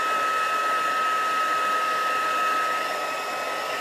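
Handheld embossing heat tool blowing hot air steadily, its fan motor giving a constant whine, while it heat-sets embossing on a cardstock tag. It is switched off right at the end, the whine falling as the fan spins down.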